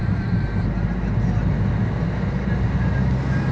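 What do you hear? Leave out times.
Car driving, heard from inside the cabin.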